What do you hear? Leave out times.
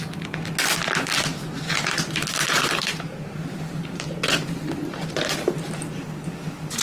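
Handbags being handled and items moved between them: rustling and clicking of a geometric bag's hard triangular panels and a leather shoulder bag, in several short bursts over a faint steady hum.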